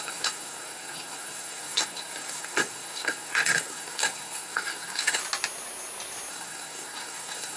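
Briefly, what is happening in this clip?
Irregular sharp clicks and light scratching of a pair of dividers' steel points scribing a circle into thin clear plastic packaging.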